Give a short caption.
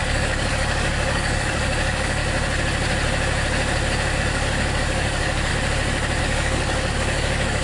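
Irrigation boom spraying water under pressure: a constant hiss over a steady, unchanging machine drone, like a motor or pump running at constant speed.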